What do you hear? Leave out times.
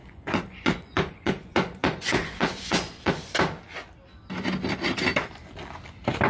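Hand rasp scraping the edge of a 50 mm AAC (autoclaved aerated concrete) panel in repeated strokes, with pauses.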